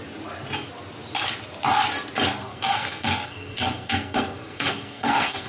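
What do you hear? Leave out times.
Metal spatula scraping and stirring popcorn kernels in oil around a non-stick pan, the kernels rattling with each stroke.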